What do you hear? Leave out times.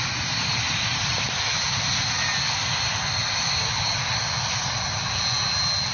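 Several BAE Hawk T1 jets' turbofan engines running with a steady high whine as they line up and roll for takeoff.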